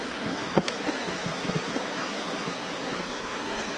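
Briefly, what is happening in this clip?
Steady rushing and rippling of a shallow river current.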